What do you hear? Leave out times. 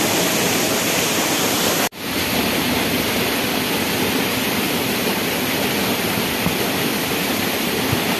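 Steady rush of a small waterfall and stream, an even hiss of falling water.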